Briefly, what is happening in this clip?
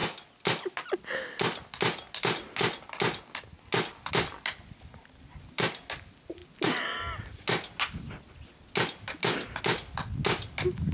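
Paintball marker firing repeatedly.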